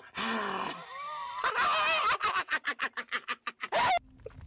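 A man making exaggerated, animal-like throat noises in a Gollum-style impression. First a wavering, rising cry, then a fast run of gulping clicks, then a sudden loud yell about four seconds in.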